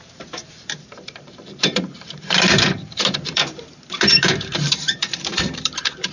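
Hard plastic clicks and knocks from an HP Designjet printhead being pushed into its carriage and the carriage latch being swung closed. The clatter starts about two seconds in, with a louder snap near the end.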